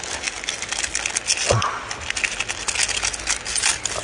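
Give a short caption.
Small packet of fishing hooks being torn open and handled: a scatter of sharp crinkles and crackles.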